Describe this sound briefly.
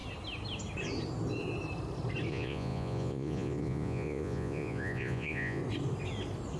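Songbirds chirping and whistling in many short, varied calls over a steady outdoor hiss.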